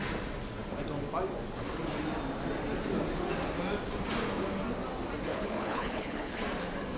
dresden, main station, main hall - dresden main station walk
walk through Dresden main station, crossing various departents: main hall, shop areas, platforms (binaural recording)